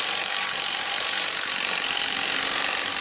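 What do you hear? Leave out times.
Milwaukee mid-torque cordless impact wrench hammering steadily on a front hub bearing bolt through an extension.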